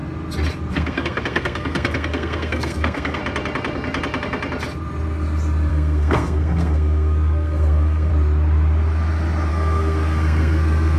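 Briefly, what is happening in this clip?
Kobelco SK60-2 excavator's diesel engine running steadily with a knocking clatter, while the machine slews its upper structure and moves its arm.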